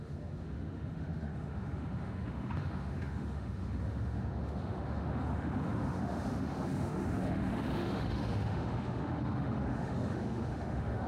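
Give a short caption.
City road traffic.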